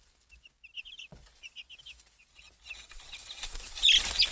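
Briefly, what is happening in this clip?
Young chicks peeping, many quick high cheeps throughout.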